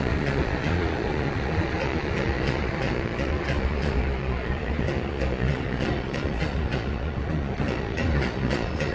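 An Amtrak Acela trainset rolling past with a steady rumble, its wheels clicking irregularly over rail joints and switches; the clicks come thicker in the last few seconds.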